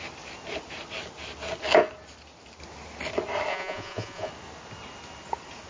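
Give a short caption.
Serrated knife cutting through a green-skinned Owari Satsuma on a plastic cutting board: quiet slicing and scraping through the peel.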